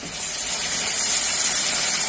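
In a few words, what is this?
water pouring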